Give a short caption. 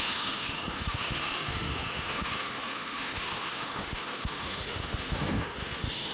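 Horizontal band sawmill running steadily as its blade cuts lengthwise through a log.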